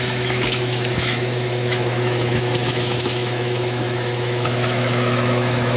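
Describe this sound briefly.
Bissell vacuum running steadily with a crevice tool, sucking gritty debris off cardboard, with scattered crackles and rattles of bits going up the hose.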